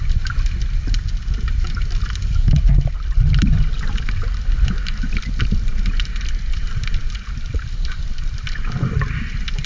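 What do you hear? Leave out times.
Muffled underwater ambience heard through a camera held under the sea.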